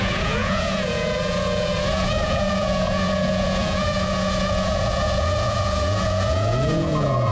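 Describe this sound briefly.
Honda S2000's 2.0-litre four-cylinder engine idling steadily.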